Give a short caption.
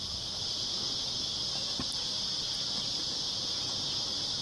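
Cicadas calling in a steady, unbroken high-pitched drone.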